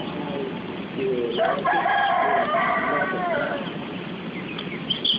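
A rooster crows once, about one and a half seconds in: a single drawn-out call of over two seconds that rises at the start and falls away at the end. Short high bird chirps follow near the end.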